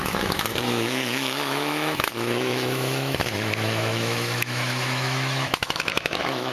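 Rally car engine accelerating hard away at full throttle, its pitch climbing and dropping back at each of several quick gear changes. A rapid burst of sharp cracks comes a little after five and a half seconds in.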